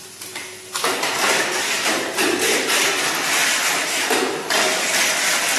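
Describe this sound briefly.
Tamiya Mini 4WD car on a Super 2 chassis running laps on a plastic track: a steady motor-and-gear whir with its tyres and rollers rattling along the track walls, broken by frequent knocks.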